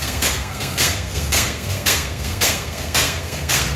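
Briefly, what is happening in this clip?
Horror house ride car running along its track.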